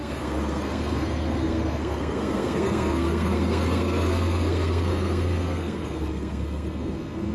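Heil Half/Pack Freedom front-loading garbage truck giving two short toots of its horn, then its engine pulling away, growing louder for a few seconds and easing off as the truck drives off.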